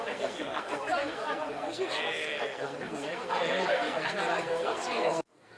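Background chatter of many people talking at once around café tables, fairly quiet, cutting off abruptly near the end.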